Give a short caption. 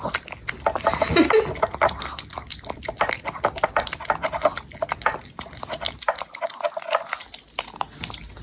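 Pomeranian lapping and licking soft puree from a small ceramic bowl: a fast run of wet licks and mouth clicks, broken by two short pauses.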